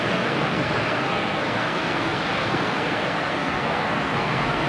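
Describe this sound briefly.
Stadler electric train running past: a steady rushing noise of wheels on rails.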